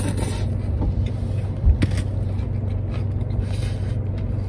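Biting into and chewing a fried shrimp po'boy, with a few soft crunches over the steady low hum of a car cabin.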